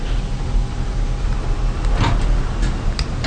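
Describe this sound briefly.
Inside a 1909 Otis elevator car.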